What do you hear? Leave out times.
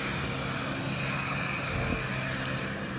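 Off-road 4x4's engine held at steady high revs under load as it pushes up a muddy slope, with the driver keeping the throttle open.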